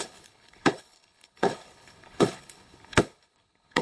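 Bark River Bravo III knife, a thick 3V steel blade with a convex grind, chopping into a fallen tree trunk: six sharp blows, about one every three-quarters of a second.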